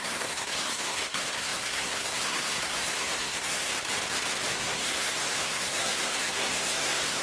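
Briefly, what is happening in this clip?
About 8000 firecrackers going off in a continuous, dense rapid-fire crackle of bangs.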